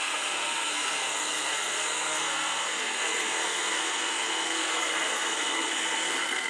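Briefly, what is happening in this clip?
MEGAWISE 800-watt immersion hand blender's motor running steadily on its chopper attachment, grinding peanuts, sugar and peanut oil into peanut butter.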